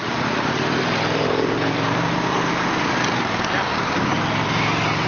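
Busy road traffic with vehicle engines accelerating past; the engine pitch climbs twice, over a steady rush of tyre noise.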